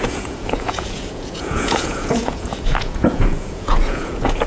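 A person eating a bite of s'mores ice cream pie: chewing and mouth sounds with scattered small clicks and knocks, the loudest a little past the halfway point.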